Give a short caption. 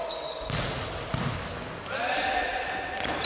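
Indoor futsal game in a reverberant sports hall: players' voices calling out across the court.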